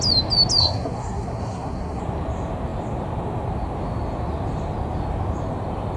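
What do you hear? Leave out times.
Coal tit singing.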